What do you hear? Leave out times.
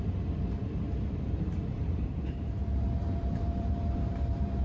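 Steady low mechanical hum with a faint high tone running through it, and a few light clicks.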